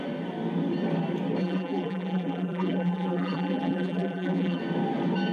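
Heritage Park Railway caboose rolling along the track: a steady rumble and rattle of the moving car, with a few thin, steady high tones over it.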